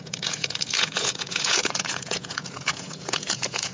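Foil Pokémon booster pack wrapper being torn open and crinkled: a run of irregular short crackles and rips, the loudest about two seconds in.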